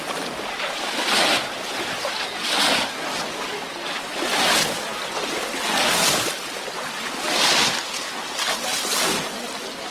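Shallow pond water splashing and sloshing around people wading and fishing, with a louder surge of splashing about every one and a half seconds.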